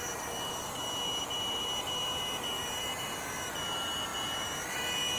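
A continuous high-pitched low-battery warning buzzer sounding as the quadcopter's 4S LiPo runs nearly flat, with the Eachine 250 Pro's motors faintly whining and shifting in pitch as it lifts off and sets down.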